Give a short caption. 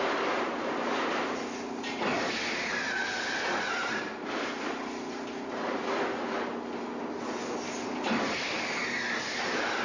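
Mitchum-Schaefer diamond-weave semi-automatic wire weaving loom running: a steady mechanical clatter and hum.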